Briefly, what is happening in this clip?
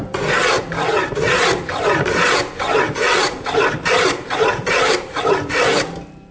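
A vintage combination plane cutting a small rabbet along a board's edge.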